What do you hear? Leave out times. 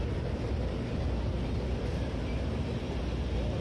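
Steady low rumble of wind buffeting the microphone over distant engine noise from the river and bridge traffic.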